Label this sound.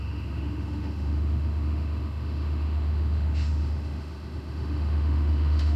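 diesel locomotive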